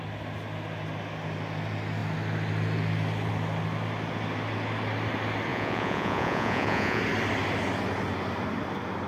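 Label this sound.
vehicle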